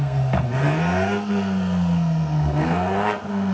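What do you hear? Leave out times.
BMW 5 Series G30's 2.0-litre turbocharged four-cylinder revved repeatedly at a standstill through a freed-up exhaust, its resonator deleted and the exhaust valve open.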